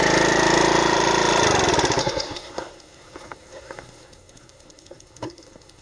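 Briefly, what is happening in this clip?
Wolf W1 scooter's GY6 50cc four-stroke single-cylinder engine running steadily just after a brief rev.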